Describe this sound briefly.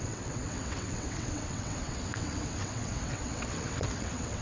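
Steady high-pitched drone of insects in chorus over a constant low rumble.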